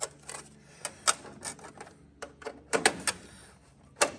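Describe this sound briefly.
Irregular sharp metallic clicks and taps as Cleco temporary fasteners are fitted into holes in the aluminium wing-root rib and skin.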